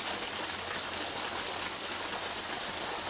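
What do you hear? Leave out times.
Steady rain falling on trees and grass.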